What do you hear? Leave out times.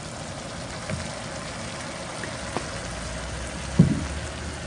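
Shrimp sizzling in hot chili oil in a nonstick wok while a wooden spatula stirs and scrapes them.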